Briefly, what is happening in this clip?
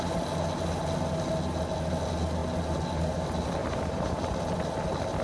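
A motor running steadily, with a low hum that shifts a little in pitch over a higher steady whine.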